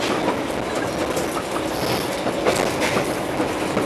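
Argo Parahyangan passenger train running at speed, heard from inside a carriage: a steady rumble of wheels on rails, with a few sharp clacks as the wheels cross rail joints.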